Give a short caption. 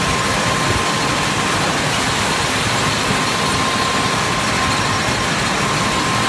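Manual lathe running and cutting a titanium bar: a steady machining noise.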